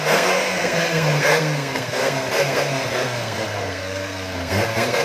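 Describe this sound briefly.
Off-road 4x4's engine revving hard under load, its pitch rising and falling over and over as the throttle is worked to climb out of a muddy rut.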